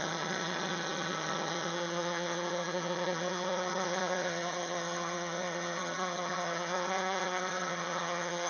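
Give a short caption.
F450 quadcopter's electric motors and propellers spinning up and lifting off.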